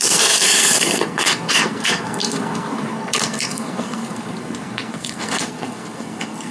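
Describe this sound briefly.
Eating sounds of boiled crawfish.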